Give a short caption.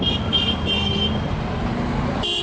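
Busy street traffic.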